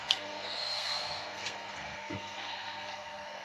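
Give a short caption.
Close-miked eating: chewing and crunching mouthfuls of asinan sayur (vegetable salad in chili sauce) with crackers, with scattered sharp clicks of a metal spoon against a plastic bowl.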